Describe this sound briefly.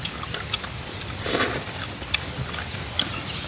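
Close-up slurping, sucking and lip-smacking as cooked tuna bones are eaten by hand, with scattered small clicks.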